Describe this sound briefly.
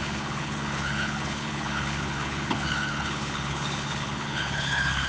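Fiat 640 tractor's diesel engine working hard under a heavy load, hauling a loaded sugarcane trolley through soft, wet ground. The engine note is steady.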